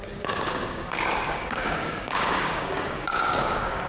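Pickleball rally: sharp pops of paddles hitting the plastic ball and the ball bouncing on the hard court floor, about six of them at uneven gaps of half a second to a second, each echoing in the big hall.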